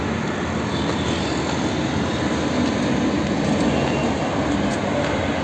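Steady road traffic noise from passing vehicles, with no clear single event.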